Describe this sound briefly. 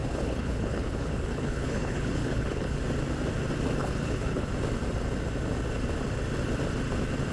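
Harley-Davidson Low Rider ST's Milwaukee-Eight 117 V-twin under acceleration.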